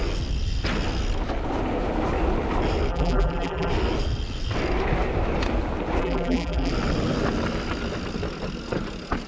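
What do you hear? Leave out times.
Steady rushing wind noise on the microphone with rolling tyre noise, as from riding a mountain bike, easing off briefly a few times.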